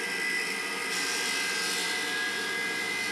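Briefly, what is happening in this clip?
CNC milling machine spindle running with a steady whine while an end mill cuts dry through the bore of a cast iron part, the harsh cutting noise swelling and fading.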